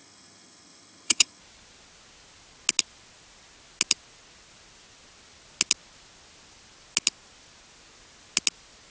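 Computer mouse clicking, seven times at uneven intervals of one to two seconds, each a quick double click against a silent background.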